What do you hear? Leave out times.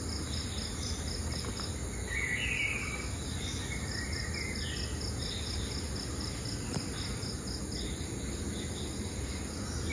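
Crickets and other insects chirping in a steady, pulsing trill over a steady high drone, with short bird calls a few times.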